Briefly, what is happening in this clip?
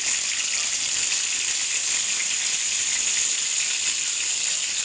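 Chicken breasts sizzling in hot oil in a frying pan.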